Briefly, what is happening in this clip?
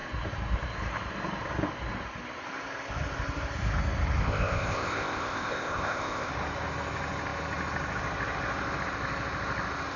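Electric hand mixer running, its beaters whirring through creamed butter and sugar in a glass bowl.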